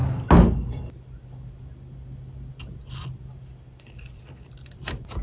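A steady background hum cuts off with one loud, sharp knock about half a second in. A few soft clicks follow as wooden spring clothespins are pinched and clipped onto thin wooden sticks.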